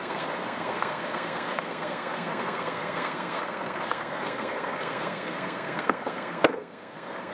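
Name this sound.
frying pan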